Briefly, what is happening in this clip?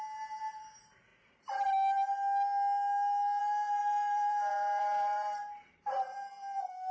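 About a dozen short dog yips that slide up and down in pitch.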